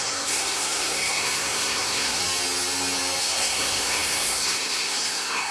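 DeWalt circular saw running and cutting a 45-degree angle across a cedar board. Its whine holds steady through the cut, then falls in pitch near the end as the blade spins down.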